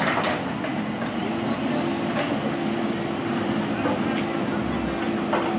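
JCB 3DX backhoe loader's diesel engine running under load with a steady hum while the backhoe arm works, with scattered knocks and clatter of the bucket against soil and debris, the loudest near the end.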